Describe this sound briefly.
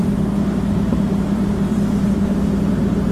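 Cuisinart programmable electric tea kettle humming steadily with a light hiss while tea steeps in its infuser basket.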